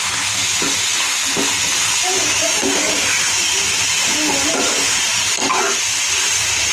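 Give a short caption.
Spine gourd pieces sizzling in a pan while a metal slotted spoon stirs roasted masala through them.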